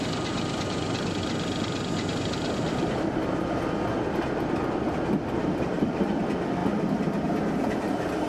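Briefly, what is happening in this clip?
Sulzer six-cylinder diesel engine of a British Rail Class 27 locomotive running steadily.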